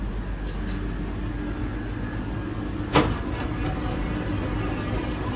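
Steady low hum and rumble inside a Vande Bharat Express electric train coach, with one sharp click about two and a half seconds in.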